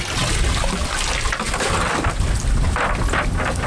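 Seawater pouring and splashing off a cast net as it is hauled out of the sea over the side of a boat, with a steady low wind rumble on the microphone.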